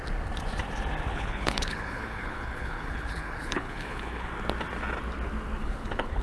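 Riding noise of a recumbent trike on a city street: a steady low rumble of tyres and wind on the microphone, with scattered light clicks and rattles at irregular intervals.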